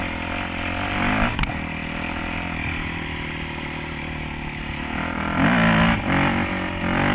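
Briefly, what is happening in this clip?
Yamaha YZ426F single-cylinder four-stroke dirt bike engine running under way, the revs rising and falling with the throttle.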